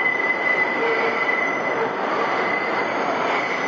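New York City Subway 5 train rolling into the station, its steel wheels grinding against the rails in a steady high screech over the loud running rumble of the cars. The squeal comes from the sharp right turn just before the platform, so tight that it makes the wheels grind against the rails.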